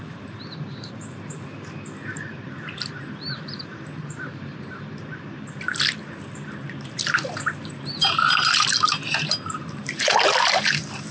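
Hooked grass carp splashing and thrashing at the water's surface as it is brought in on the line. The irregular splashes start about five and a half seconds in and are loudest about two-thirds of the way through. Faint bird chirps come before them.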